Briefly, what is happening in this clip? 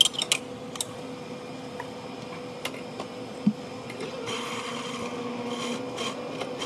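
Work sounds at a café espresso machine: a steady hum under scattered clinks and knocks of cups and utensils.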